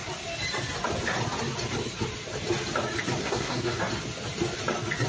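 Automated rotary-table laser welding machine running, a steady mechanical hum and air hiss with scattered light clicks.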